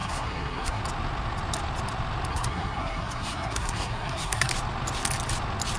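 Computer keyboard typing and mouse clicks, an irregular scatter of small clicks, over a steady low background hum.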